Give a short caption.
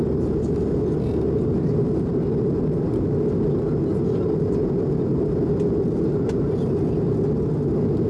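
Steady, low cabin roar of an Airbus A220 heard from inside the passenger cabin: engine and airflow noise from its Pratt & Whitney PW1500G geared turbofans, even in level throughout.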